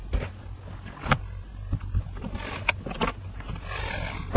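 Rustling and knocking from plush toys being handled right against a webcam's microphone: about six sharp bumps, the loudest near the end, with two short spells of fabric rubbing, over a steady low hum.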